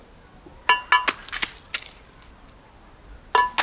Sound effects > Natural elements and explosions
falling cone metal
Falling cone to the metal barrier
cone, falling, forest, metal